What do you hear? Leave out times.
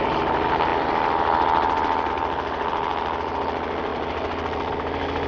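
Robinson R44 Clipper II helicopter hover-taxiing low, its six-cylinder Lycoming IO-540 piston engine and main rotor running steadily.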